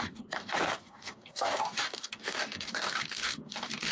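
Cardboard box and plastic bag crinkling and rustling in the hands as a new brake wheel cylinder is unpacked: irregular crackles and scrapes with no steady rhythm.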